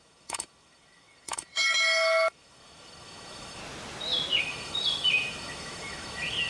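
Two short clicks, then a bright bell-like ding that rings for under a second and cuts off abruptly. Steady outdoor background noise then fades in, with a bird calling repeatedly: short falling notes, then a few rising-and-falling calls.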